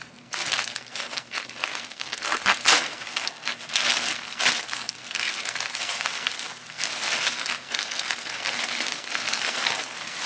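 Plastic mailer bag crinkling and rustling as it is handled and opened, with louder crackles about two and a half and four and a half seconds in.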